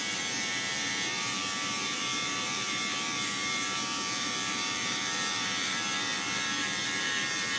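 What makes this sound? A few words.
beard trimmer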